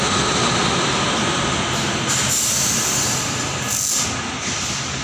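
WAP-7 electric locomotive creeping along at low speed, its blowers and traction equipment running with a steady low hum and a thin whine. Two short hisses come about two and four seconds in.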